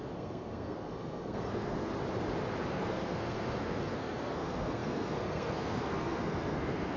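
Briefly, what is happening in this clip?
Ocean surf breaking at a beach, a steady rush of wave noise with wind on the microphone. The hiss shifts abruptly a couple of times.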